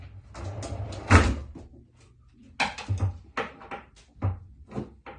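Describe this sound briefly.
A husky opening a kitchen drawer with its nose and rummaging through what is inside: irregular rustling, scraping and knocking of the drawer.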